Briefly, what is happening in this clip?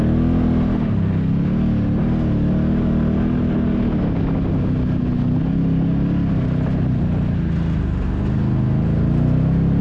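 Can-Am Maverick side-by-side's 1000cc Rotax engine running hard and continuously. Its pitch keeps rising and falling as the throttle is worked, over a constant rush of noise.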